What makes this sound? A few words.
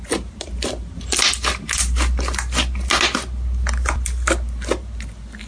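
slime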